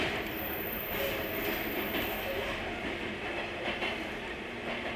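Local electric train running between stations, heard from inside the passenger car: a steady rumble of wheels on the rails with a faint motor hum.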